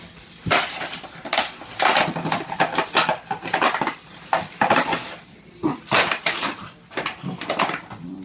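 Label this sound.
plastic bottle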